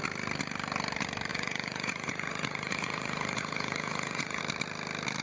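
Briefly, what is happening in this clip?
Riding lawn mower's small engine running steadily and loudly as the mower drives through ditch mud, its pitch wavering slightly up and down.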